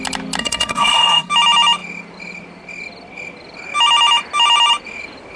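Desk landline telephone ringing with a double ring, two rings in quick succession, heard twice about three seconds apart. It is preceded in the first second by a quick run of rapid clicks.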